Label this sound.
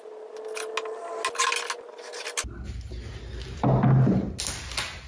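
drill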